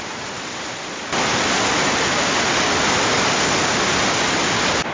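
Floodwater of the South Esk River rushing through the gorge as white-water rapids: a steady, even rush of water that turns clearly louder about a second in and drops back a little near the end.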